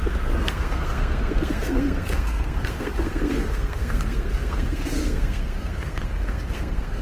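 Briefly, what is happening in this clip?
Raindrops ticking on an umbrella over a steady low rumble, while a pigeon coos several times in short low phrases.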